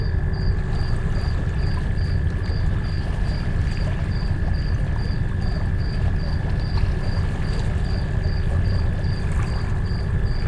Lake shore, Kariba Lake, Sinazongwe, Zambia - last night before full-moon break...
last night of fishing before the moon change is always pretty busy...